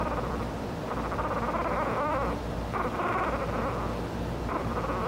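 Newborn miniature poodle puppies making soft, high, buzzy whimpers in several short stretches of about a second each, one wavering in pitch. A low steady hum runs underneath.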